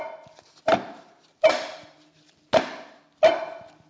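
Cast-iron rear brake drum on a GM 10-bolt axle knocking and ringing as it is worked by hand to break it loose: six sharp metallic clanks, about one every three-quarters of a second, each ringing briefly. The drum is stuck tight on its seized shoes and adjuster.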